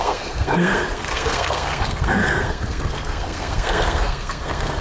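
Sea water lapping and washing over shoreline rocks under a steady low rumble, with a short breathy sound repeating about every second and a half.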